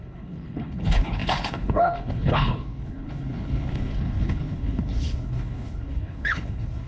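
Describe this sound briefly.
Handling noise.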